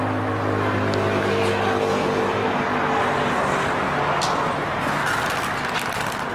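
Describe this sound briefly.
A motor vehicle's engine running steadily in the background, with a few sharp clicks.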